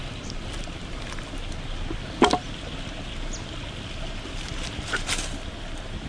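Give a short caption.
Steady sound of running water, like a trickling stream, throughout. Over it come a few sharp knife taps on a wooden cutting board.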